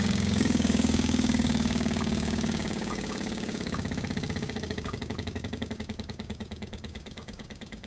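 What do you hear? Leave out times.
Small scratch-built air-powered wobbler (oscillating-cylinder) steam engine running on compressed air, with a fast, even chuffing beat of exhausting air and its moving parts clattering. It gets gradually quieter over the stretch.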